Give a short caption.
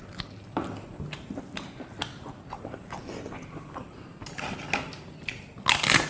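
Crisp papad (papadum) being bitten and crunched, with chewing in between: short crackly crunches scattered throughout.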